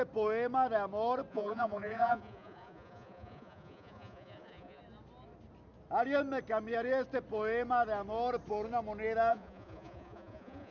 Av 2 Ote, Centro histórico de Puebla, Puebla, Pue., Mexique - Puebla - Mexique
Puebla - Mexique
Ambiance rue 5 de Mayo
Puebla, México